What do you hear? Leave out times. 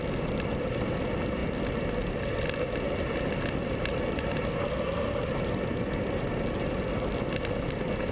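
Steady loud rushing of wind and road noise on a vehicle-mounted action camera during a fast downhill run.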